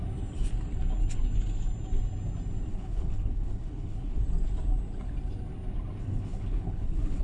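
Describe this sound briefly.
Airbus A330 cabin noise while taxiing: a steady low rumble of the engines at taxi power and the wheels rolling along the taxiway.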